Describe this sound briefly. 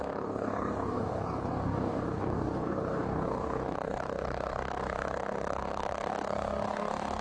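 Triumph Thunderbird's parallel-twin engine running at road speed, heard from the bike with wind rushing past.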